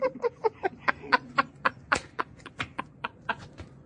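A rapid, even run of sharp clicks or ticks, about four to five a second.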